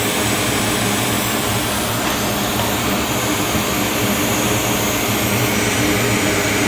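Steady hiss of rushing air from a hot air rework station blowing over the logic board, with a faint low hum under it.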